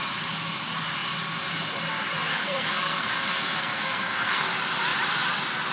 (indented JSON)
{
  "title": "The Airport Pub",
  "date": "2010-09-30 15:20:00",
  "description": "Pub, family, airplane, children",
  "latitude": "53.36",
  "longitude": "-2.26",
  "altitude": "78",
  "timezone": "Europe/London"
}